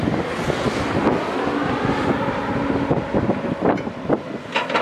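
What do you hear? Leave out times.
JCB tracked excavator's diesel engine running under load as the boom swings and the bucket digs.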